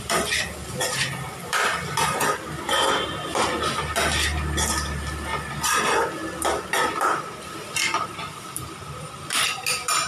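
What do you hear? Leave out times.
A metal spoon scraping and clinking against an aluminium kadai in irregular strokes as boiled raw-banana (monthan kaya) pieces and grated coconut are stirred together.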